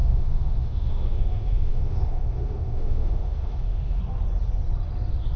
Ilciukai, Lithuania, the bridge
metallic/wooden bridge through river Sventoji. recorded with omni mics for soundcape and LOM geophone on bridge construction
Utenos apskritis, Lietuva, 5 April 2020, ~17:00